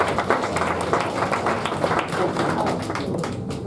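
Audience applauding: many hands clapping densely, thinning out near the end.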